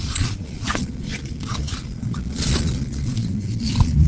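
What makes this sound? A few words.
mud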